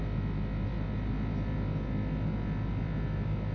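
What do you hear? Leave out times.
Steady drone of an Airbus A330's twin jet engines heard inside the passenger cabin. It is a constant rumble with several steady hums layered over it.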